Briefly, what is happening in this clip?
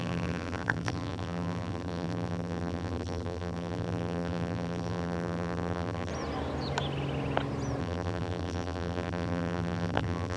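Birds calling in short, repeated chirps that sweep downward, over a low steady hum that fades in and out, with a few sharp clicks.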